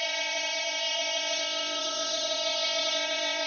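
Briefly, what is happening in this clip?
Horn of a WAP7 electric locomotive sounding in long blasts.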